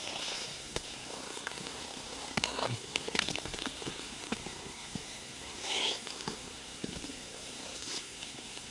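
A ginger-and-white domestic cat purring faintly close to the microphone while being petted, with scattered soft clicks and a brief rustle of fur against the hand.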